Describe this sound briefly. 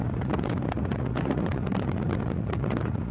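A vehicle cruising at highway speed: steady road and tyre rumble with wind buffeting the microphone.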